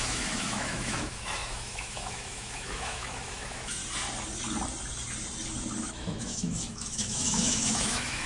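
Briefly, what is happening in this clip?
Tap water running into a pot of millet in a stainless steel sink while the grain is stirred and rinsed by hand.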